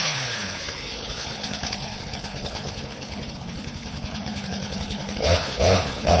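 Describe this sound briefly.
Two-stroke chainsaw cutting at the base of a tree trunk.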